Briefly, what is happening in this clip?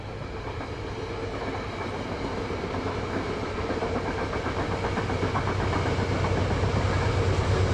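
A train passing by on the Hudson line.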